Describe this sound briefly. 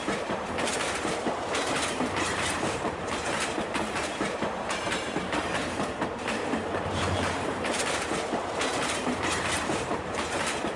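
Train wheels running over rail joints in a steady, regular clickety-clack.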